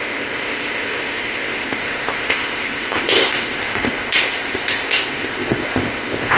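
Plastic water bottle being handled. A sharp crinkle comes about three seconds in, then several lighter clicks and crackles as the cap is screwed back on.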